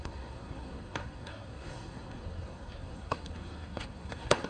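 Tennis rally: a handful of sharp pops of the ball off rackets and the court, the loudest a little before the end from the nearest player's racket, with shoe scuffs in between.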